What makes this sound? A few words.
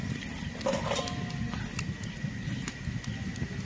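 cooking utensils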